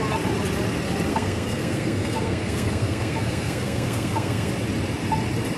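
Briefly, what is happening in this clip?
City street traffic noise.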